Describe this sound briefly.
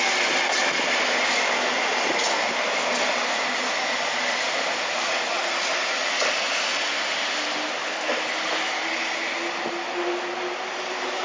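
Two coupled SNCF Z2 (Z 9500) electric multiple units running past and pulling away.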